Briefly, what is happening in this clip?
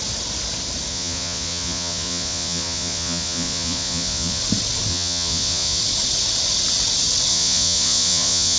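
A chorus of cicadas buzzing steadily.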